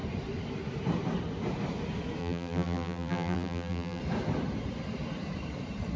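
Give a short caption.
A JR East 209 series electric train pulls away and accelerates. Its motor whine climbs steadily in pitch, and the rumble of wheels on rail grows louder as the cars pass close by.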